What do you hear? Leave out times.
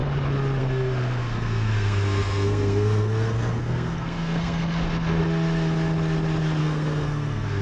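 Nissan Note Nismo S's 1.6-litre four-cylinder engine heard through its stock stainless-steel muffler while driving. The engine note climbs as it accelerates and sinks back as it eases off, again and again.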